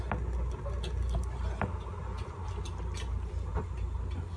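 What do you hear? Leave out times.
Knife cutting beef innards on a wooden cutting board: irregular light taps and clicks.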